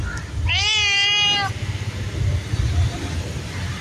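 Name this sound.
cat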